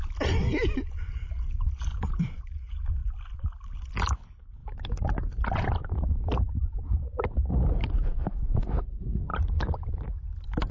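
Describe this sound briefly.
Water sloshing and gurgling around a camera moving between the surface and underwater during a freedive, over a constant low rumble, with many short clicks and knocks scattered through.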